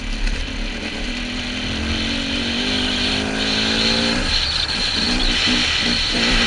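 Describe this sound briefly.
Husqvarna TE 300 two-stroke dirt bike engine under way, its pitch climbing and falling again and again as the rider accelerates and shifts, under heavy wind noise on the helmet-mounted camera.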